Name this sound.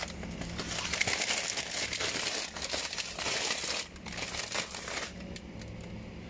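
plastic packaging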